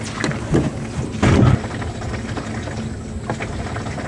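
Trotline rope being handled in an aluminium jon boat: a few light knocks, then a louder noisy scrape lasting a moment about one and a half seconds in, over the faint wash of river water.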